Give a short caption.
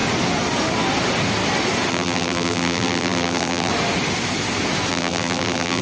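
Industrial sewing machines running steadily, a dense even whir, with a Pegasus WT600 flatlock machine stitching a knit sleeve hem.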